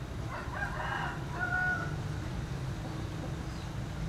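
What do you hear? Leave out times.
Domestic chickens calling: a few short clucks and squawks.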